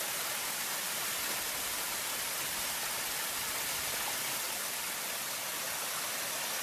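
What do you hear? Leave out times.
Mountain stream rushing over rocks, a loud steady hiss of running water.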